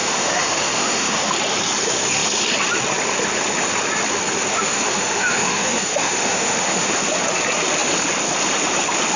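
Small stream of water spilling over and between rocks: a faint, steady rush and splash of falling water, with a few tiny brief splashes standing out around the middle.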